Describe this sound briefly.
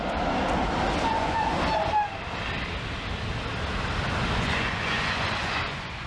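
ETR 252 "Arlecchino" electric train passing at speed.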